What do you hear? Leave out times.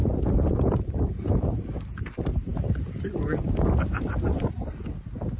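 Wind buffeting the microphone, a gusting rumble that keeps rising and falling.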